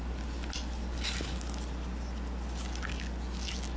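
Rubber spatula folding thick cake batter in a glass bowl: soft scraping and squishing, with a sharp tap against the bowl under a second in and a smaller one near the end, over a steady low hum.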